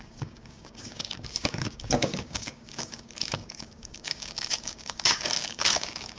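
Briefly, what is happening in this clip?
Trading card pack wrapper being torn open and crinkled by hand.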